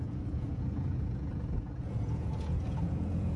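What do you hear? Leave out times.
Motor vehicle engine running steadily while the vehicle is driven along.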